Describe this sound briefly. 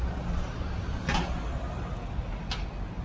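Steady low hum of a vehicle engine running nearby.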